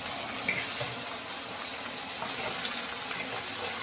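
Stewed beef rib pieces sizzling steadily as they are tipped into a hot wok to stir-fry, with a few light clinks of a ladle scraping against a stainless steel bowl.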